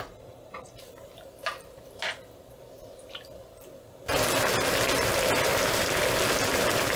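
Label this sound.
boiling broth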